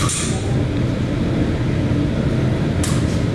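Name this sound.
gunshot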